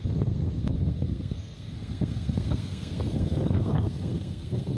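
Hurricane-force wind gusting hard onto the microphone: a loud, deep rumbling buffet that swells and dips.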